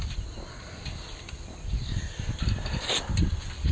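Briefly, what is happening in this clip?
Metal fence gate being opened and passed through.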